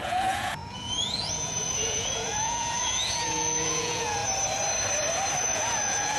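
Electric motors and geartrains of RC crawler trucks whining under throttle: a high whine rises in pitch about a second in and then holds steady, with a lower whine wavering up and down beneath it as the trucks crawl.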